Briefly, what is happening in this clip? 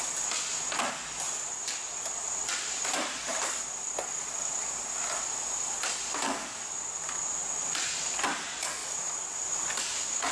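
Skateboards popping and landing on a concrete floor.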